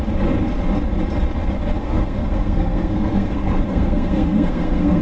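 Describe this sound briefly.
Electric train running steadily on the JR Nara line: a continuous low rumble with a steady hum over it.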